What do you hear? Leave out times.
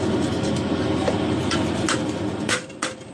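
A hand hammer strikes a car clutch disc with single sharp knocks at irregular intervals, about nine in all, over steady workshop background noise.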